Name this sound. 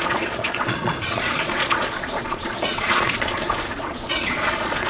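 stirring pot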